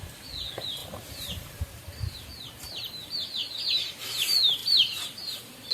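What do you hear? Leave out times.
Birds chirping faintly.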